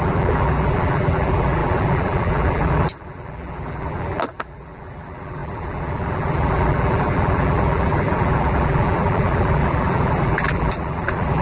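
Steady low mechanical hum inside a parked truck's cab, broken by a few sharp clicks. After a click about two and a half seconds in, the hum drops away and comes back gradually over a couple of seconds.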